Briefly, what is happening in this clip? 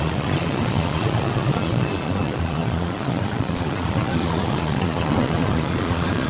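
Road traffic noise: cars and motorcycles running past, a steady, unbroken hum.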